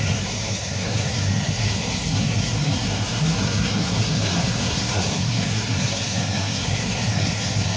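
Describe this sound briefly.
Chicken frying in hot oil in a stainless steel pan, a steady bubbling sizzle over a steady low hum.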